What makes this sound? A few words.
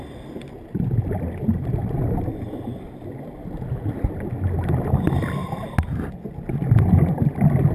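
underwater water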